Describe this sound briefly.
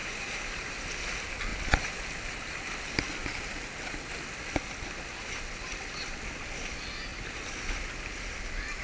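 River water rushing steadily and faintly, with a few short knocks or splashes.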